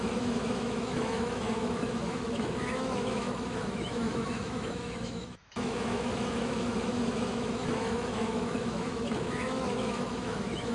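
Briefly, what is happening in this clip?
Honeybees buzzing in large numbers around the entrances of their hives: a dense, steady hum with a low drone and its overtone.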